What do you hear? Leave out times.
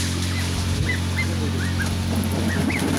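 Domestic geese honking now and then, with goslings' short peeping calls scattered throughout.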